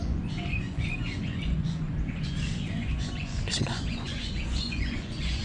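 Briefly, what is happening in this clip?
Small birds chirping again and again in short calls over a steady low rumble.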